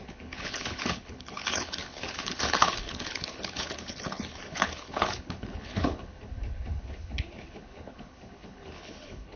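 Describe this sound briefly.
Inkjet printer printing a sublimation transfer fed from the rear tray.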